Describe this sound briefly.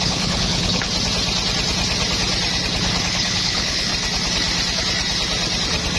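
Large homemade circular saw bench ripping teak boards lengthwise: a steady low machine hum with a higher ripping sound from the blade in the wood.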